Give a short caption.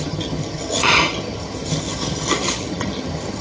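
A kitchen knife slicing a lemon on a wooden table.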